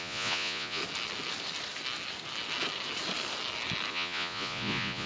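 Wheels of an Odder pram rolling along a paved path, a steady hiss with scattered small clicks and crunches.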